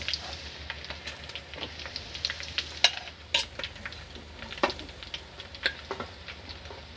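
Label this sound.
cooking utensils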